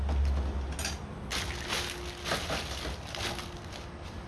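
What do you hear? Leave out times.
Steel hitch-mount bicycle carrier clunking and rattling as it is handled and set down on a dial kitchen-type scale.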